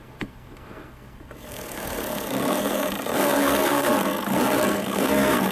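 A power tool's motor whirring in spurts, its pitch rising and falling several times as it speeds up and slows, loudest in the second half and cutting off suddenly near the end.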